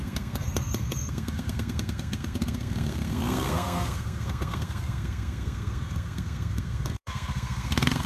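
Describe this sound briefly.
Trials motorcycle engine running low and steady, with short rising-and-falling throttle blips a few times through as the bike is worked over rocks.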